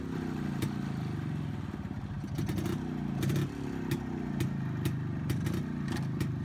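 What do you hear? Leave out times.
Yezdi CL II 250's single-cylinder two-stroke engine running and revved up and down again and again, its pitch rising and falling in repeated sweeps, with a quieter stretch a little past the two-thirds mark before it is opened up again.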